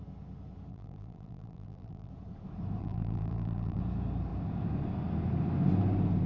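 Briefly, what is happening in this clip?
Hino LKG-KV234N3 city bus's diesel engine idling.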